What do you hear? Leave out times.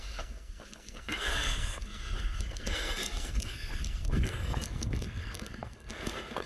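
Running footfalls on a dirt trail, a steady quick rhythm of foot strikes, over a low rumble on the microphone.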